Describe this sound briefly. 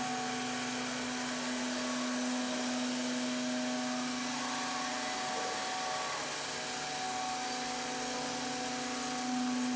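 Zhanfei SDC-1500 CNC mortising machine running, its router spindles cutting mortises in wooden workpieces. It makes a steady whine over a continuous rushing noise, rising and falling slightly in level.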